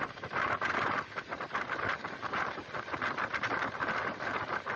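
Passenger train running at speed: steady clatter and rattle of the wheels on the rails, with wind buffeting the microphone in irregular surges.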